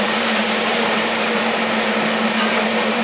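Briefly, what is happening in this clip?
Steady low mechanical hum with an even hiss, as of aquarium equipment running, with a couple of faint clicks.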